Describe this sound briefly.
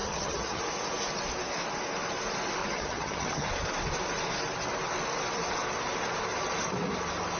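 Sardines in sauce simmering and sizzling in a nonstick frying pan, a steady hiss, with scattered taps and scrapes of a wooden spatula stirring in the pan.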